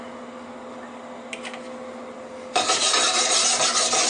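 Stainless steel saucepan of diced onions in olive oil shaken back and forth on a gas stove's grate: a loud rasping scrape of metal on the grate with the onions tossing, starting a little under three seconds in and lasting about two seconds before stopping abruptly.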